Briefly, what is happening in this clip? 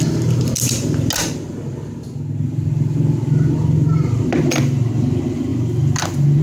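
Sharp plastic clicks and taps, a dozen or so scattered irregularly, as Beyblade spinning tops are handled close to the microphone, over a low steady hum.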